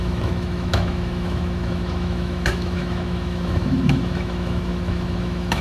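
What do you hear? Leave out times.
Balls of gamat deep-frying in oil in a nonstick frying pan, a low sizzle, as a perforated metal skimmer stirs them, clinking and scraping against the pan at irregular moments. A steady low hum runs underneath.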